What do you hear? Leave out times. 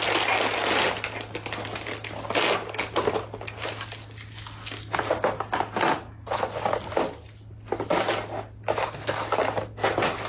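Plastic grocery packaging rustling in the hands in irregular bursts as packets are picked up and moved, with now and then a knock as an item is set down on the stone countertop.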